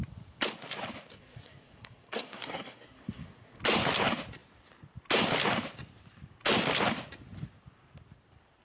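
Five semi-automatic rifle shots from an SKS carbine firing 7.62×39mm, spaced about a second and a half apart. Each crack is followed by a short echo.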